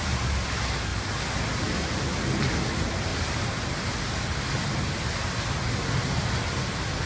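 Tiered stone garden fountain splashing steadily: a constant hiss of falling water with a low rumble underneath.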